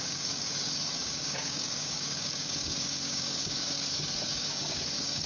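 JCB 3DX backhoe loader's diesel engine running steadily as the backhoe arm hoists a plastic septic tank out of the pit on straps.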